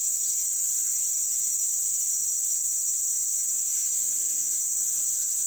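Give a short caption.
Steady, high-pitched chorus of insects droning without a break.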